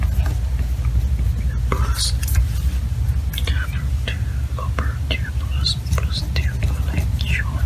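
A pen writing on paper: short, scratchy strokes come and go, more of them in the second half, over a steady low hum.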